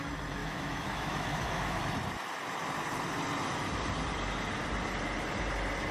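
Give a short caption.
Diesel semi trucks driving slowly past one after another, with a steady engine drone and tyre noise on the road.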